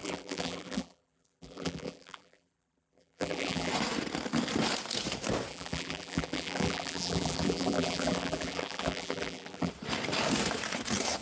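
A taped cardboard shipping box being torn open: packing tape and cardboard ripped and crackling, with crinkling paper. It comes in a few short bursts at first, then runs continuously for about eight seconds with sharp snaps before stopping suddenly near the end.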